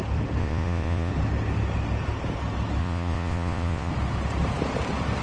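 Caterpillar diesel engine of a Peterbilt 385 truck idling steadily, a low, even rumble.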